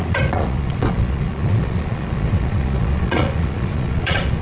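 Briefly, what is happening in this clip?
Metal spoon stirring chicken adobo in a pot, scraping and knocking irregularly against the pot.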